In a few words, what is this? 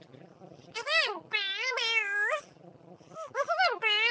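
meow-like calls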